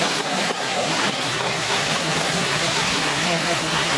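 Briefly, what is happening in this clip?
Steady rush of stream water.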